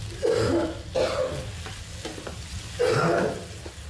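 Mutton pieces sizzling in a frying pan after a splash of water, stirred with a slotted spatula in three loud scraping strokes about half a second in, a moment later, and again near the end.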